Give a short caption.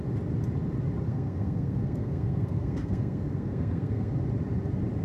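Airbus A330-200 cabin noise heard from a window seat by the wing during the climb: a steady, deep roar of jet engines and airflow.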